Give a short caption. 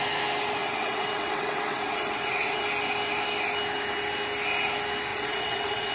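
Hair dryer blowing steadily, a constant rush of air with a steady motor whine, drying a wet watercolour wash on paper.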